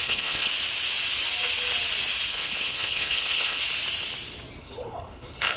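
Instant Pot steam release valve venting in a steady hiss during a quick release. The hiss fades out about four and a half seconds in as the pressure is spent, and a single sharp click follows about a second later.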